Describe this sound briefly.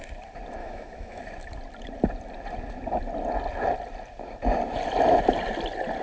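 Muffled water noise heard from a camera held underwater in a river: flowing, gurgling water pressing against the camera, with irregular sharp knocks.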